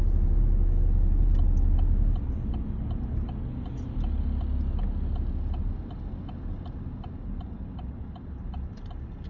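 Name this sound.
car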